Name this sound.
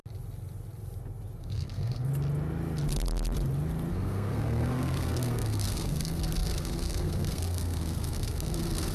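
car engine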